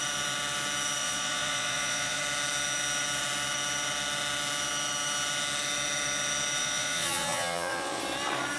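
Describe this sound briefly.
Align T-Rex 600 Nitro RC helicopter's two-stroke glow engine and rotor running in flight.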